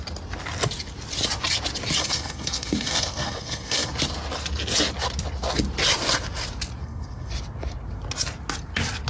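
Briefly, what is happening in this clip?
Golden retriever puppies' claws scratching and scrabbling at a cardboard box, a busy run of scratches with a few sharper knocks.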